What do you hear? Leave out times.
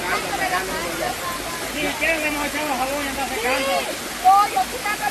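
Steady rush of a shallow river flowing, with women's voices chattering indistinctly over it.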